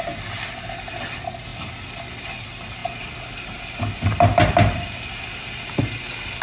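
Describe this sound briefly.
Sausage and vegetables sizzling gently in butter in a saucepan while being stirred with a silicone spoon.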